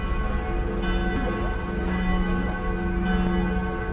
cologne, main station, vorplatz, mittagsglocken
soundmap nrw - social ambiences and topographic field recordings